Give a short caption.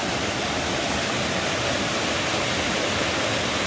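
Small river waterfall.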